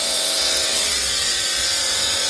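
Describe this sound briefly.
Corded electric dog clippers fitted with a 3/4 blade running steadily as they clip a Shih-Tzu's body coat.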